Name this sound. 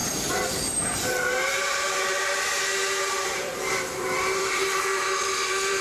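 train whistle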